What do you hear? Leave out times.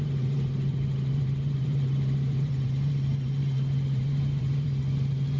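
Helicopter in flight heard from inside the cabin: a loud, steady low drone of engine and rotors, with a high turbine whine that slowly rises in pitch.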